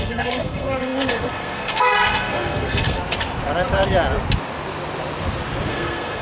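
A brief car horn toot about one and a half seconds in, the loudest sound, over steady crowd chatter and street traffic, with a few scattered light clicks.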